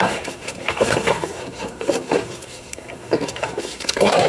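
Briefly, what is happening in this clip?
Hard plastic knocking, clicking and scraping as a new plastic cooling fan assembly is worked down into place behind the radiator, its shroud bumping against the radiator and nearby parts. The knocks come irregularly.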